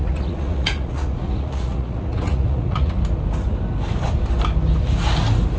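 Hand ratchet wrench with a long extension clicking in short, irregular runs as bolts are turned at the rear housing of a diesel engine, with a few metal clinks, over a steady low hum.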